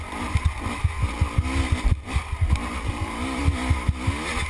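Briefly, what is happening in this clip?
Off-road motorcycle engine revving up and falling back again and again as the rider works the throttle and gears over rough ground. Wind buffets the microphone, and there are frequent short knocks from the jolts.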